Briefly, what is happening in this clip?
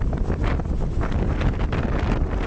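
Wind buffeting the microphone over a steady low rumble of a vehicle driving along a wet road, with a thin high whine throughout.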